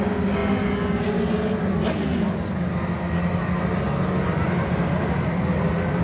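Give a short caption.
A pack of 600 micro sprint cars racing on a dirt oval, their 600cc motorcycle engines running hard. Several engine notes overlap and rise and fall in pitch as the cars pass by.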